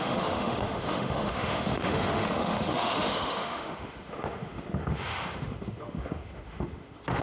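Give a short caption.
Ground-level consumer fireworks going off: fountains hissing and crackling in swells, with several sharp bangs scattered through.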